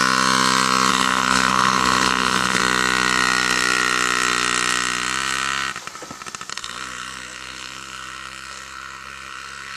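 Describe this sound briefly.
Small single-cylinder engine of a children's mini dirt bike, revving up as the bike pulls away and running steadily under throttle.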